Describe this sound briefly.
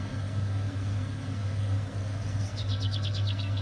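A steady low hum runs throughout.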